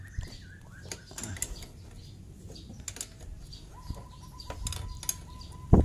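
Scattered light metallic clicks and taps from a T-handle socket wrench working a cylinder head bolt loose on a small motorcycle engine. A loud short vocal sound comes near the end.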